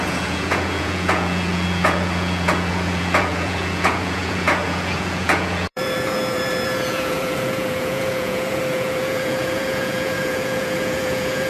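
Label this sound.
forging hammer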